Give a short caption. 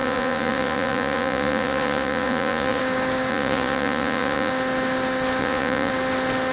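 Electric motor and propeller of a PopWing flying wing in flight, recorded by its onboard camera: a steady whine held at one pitch over rushing air noise.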